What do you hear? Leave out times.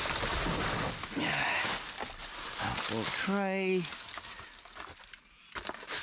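Plastic garbage bags rustling and crinkling as they are rummaged through and shifted inside a steel dumpster, with occasional dull thunks.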